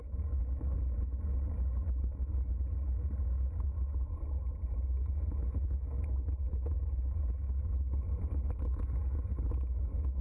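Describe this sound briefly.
Wind buffeting an action camera's microphone on a mountain bike moving fast downhill on a dirt trail, a loud steady low rumble, with a few short knocks from the bike over bumps.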